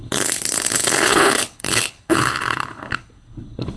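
A person farting through trousers right over the microphone: one long fart starting about a third of a second in, breaking into two or three bursts, the last trailing off about three seconds in.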